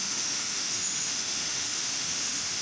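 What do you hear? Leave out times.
A Pakistan Railways passenger train pulling into a station behind a GE AGE-30 diesel-electric locomotive.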